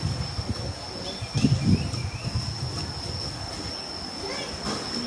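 Insects droning in one steady high-pitched tone, with a few low knocks and rustles about two seconds in and faint short chirps.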